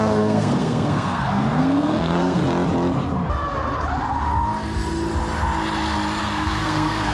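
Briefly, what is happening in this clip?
Drift cars sliding through a corner at close range: engines revving hard, their pitch rising and falling several times as cars come through, over the screech of tyres sliding sideways.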